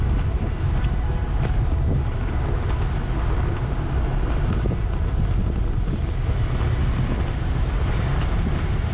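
Wind buffeting the microphone of a camera on a moving bicycle, a steady low rumble, with road traffic noise mixed in.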